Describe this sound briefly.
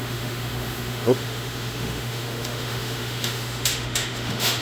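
Steady low machine hum of a commercial kitchen's ventilation and equipment.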